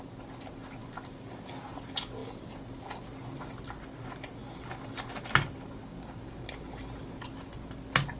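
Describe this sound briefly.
A person chewing food with small wet mouth clicks, and a few sharper clicks.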